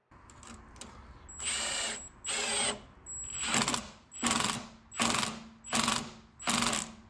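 Cordless impact wrench hammering in about seven short bursts, roughly a second apart, the first few led in by the brief whine of its motor spinning up. It is driving a bolt tight on the VW Beetle's alternator stand.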